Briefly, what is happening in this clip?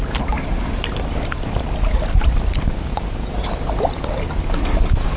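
Scattered small clicks and knocks of handling close to the microphone, over a faint sound of river water.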